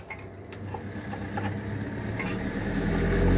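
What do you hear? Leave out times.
Hand tools clanking and knocking now and then against a bare BMW N47 diesel engine as a ratchet is worked at its rear end.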